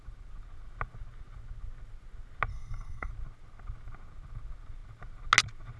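Mountain bike ridden over a rough dirt trail, heard from a helmet camera: a steady low rumble of bumps and air on the camera, with scattered sharp knocks and rattles. The loudest knock comes about three-quarters through.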